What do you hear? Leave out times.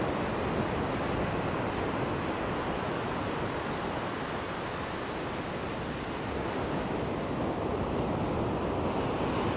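Ocean surf breaking and washing up a sandy beach, a continuous rushing that swells and eases as the waves come in.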